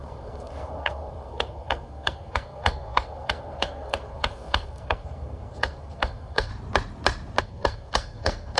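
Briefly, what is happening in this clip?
A wooden baton knocking on the back of a blade to split green wood (batoning).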